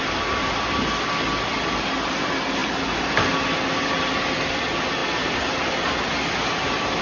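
Several robot vacuums running at once: a steady whir of their motors and brushes, with faint steady tones through it. A single sharp click about three seconds in.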